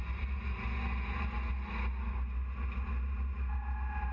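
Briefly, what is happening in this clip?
Hobby-class dirt-track race truck's engine heard from inside the cab while driving on the track: a loud, steady low drone.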